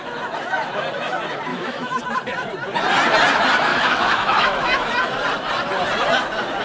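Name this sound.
laughter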